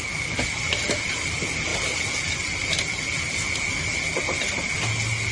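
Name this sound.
background noise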